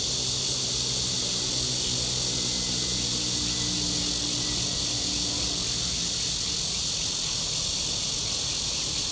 Sec., Minfu Rd., Yangmei Dist., Taoyuan City - In the pool side
In the pool side, Traffic sound, Opposite the train running through, Cicadas, Garbage truck passes, Zoom H2n MS+XY
Taoyuan City, Taiwan, 11 August 2017